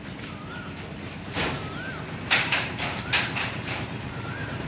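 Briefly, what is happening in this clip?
A steady low hum under several sharp knocks and clatters.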